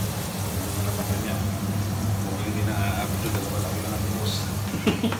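Battered squid rings (calamari) frying in oil in a pan, a steady sizzle over a low steady hum.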